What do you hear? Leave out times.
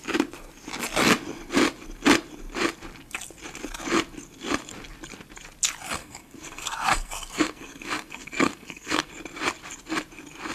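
A person biting and chewing chunks of compacted powdery ice close to the microphone: many quick, sharp crunches in an uneven run, one after another.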